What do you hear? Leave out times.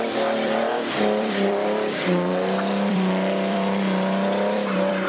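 Car engines revving hard in burnouts, the rear tyres spinning on asphalt with a rushing squeal under the engine note.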